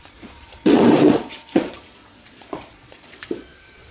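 Hands working on metal parts of a tractor's hydraulic lift cover: a brief scraping rub about a second in, then a few light clicks and taps.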